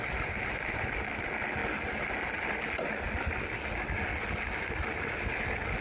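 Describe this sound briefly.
Wind rushing over the microphone while riding a bicycle along a trail.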